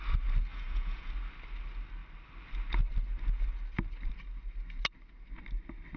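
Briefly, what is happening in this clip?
Mountain bike descending a dirt trail, heard from a helmet-mounted camera: wind rumble on the microphone and tyre noise on dirt, with repeated sharp knocks and rattles from the bike over bumps and wooden features.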